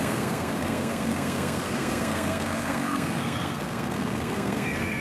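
A field of 160 Light quarter midget race cars running laps together, their small engines making a steady, continuous drone. A few short, high-pitched squeals come near the end.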